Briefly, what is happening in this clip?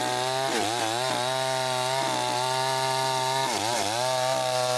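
Stihl two-stroke petrol chainsaw running at high revs, cutting into the base of a coconut palm trunk.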